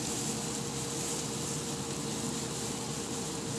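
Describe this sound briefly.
Steady cabin noise of a car driving at freeway speed in heavy rain: engine and tyre noise on the wet road, with a faint steady hum.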